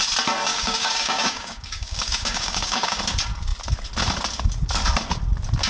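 Brittle aircrete being broken and crumbled by hand into a steel bucket: gritty crunching with a rattle of small clicks as fragments land on the metal.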